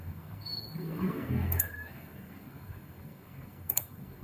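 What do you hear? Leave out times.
Computer mouse clicking while a PowerPoint presentation is opened.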